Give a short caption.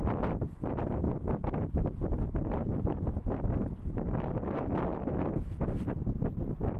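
Wind buffeting a phone's microphone: a loud, gusty rumble that swells and dips throughout.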